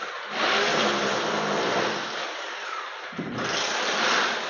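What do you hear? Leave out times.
Corded electric drill boring into the wall through an air conditioner's metal mounting plate, drilling the fixing holes.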